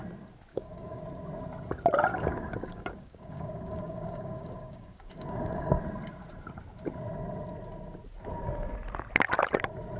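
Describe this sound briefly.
Water sloshing and gurgling around a diver's camera.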